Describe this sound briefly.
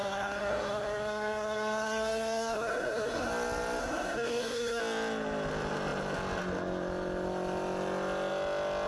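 Ministock race car engine heard from inside the cockpit, running hard lap after lap.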